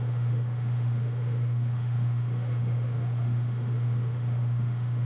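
Whirlpool direct-drive top-load washing machine running in its spin cycle: a steady, unbroken low motor hum with a noisy wash of machine sound over it.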